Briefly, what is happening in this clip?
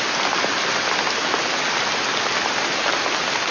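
Steady rain: an even hiss with many small scattered drop ticks.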